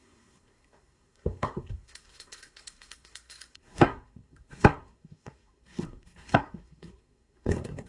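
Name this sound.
knife chopping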